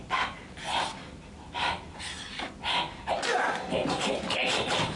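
A man's short, breathy non-word vocal noises voicing a bird puppet: a string of huffs and sniffs, one every half second or so, with a loud sudden burst about three and a half seconds in.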